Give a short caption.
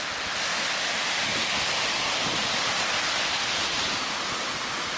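Ocean surf breaking and washing up the sand.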